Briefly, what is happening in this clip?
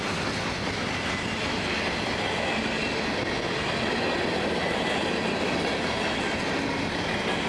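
Freight train cars, covered hoppers and boxcars, rolling past: steel wheels on rail making a loud steady rumble and clatter.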